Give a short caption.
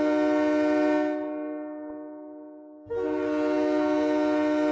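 Train horn used as an ice hockey goal horn, signalling a goal.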